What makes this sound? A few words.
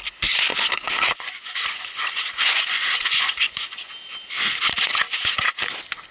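handling noise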